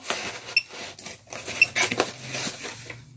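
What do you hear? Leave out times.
Hands handling a handheld signal calibrator, its zip case and test leads: irregular clicks, taps and rustling as the items are picked up, turned over and moved about.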